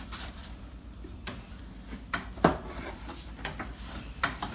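Handling noise from painting a carved pumpkin: scattered light taps, knocks and rubbing of paintbrushes and hands against the pumpkin shell and the tabletop, with one sharper knock a little past halfway.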